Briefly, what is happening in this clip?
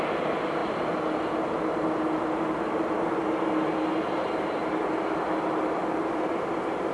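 Jet engines of a taxiing Boeing 747-400 freighter running at low taxi power.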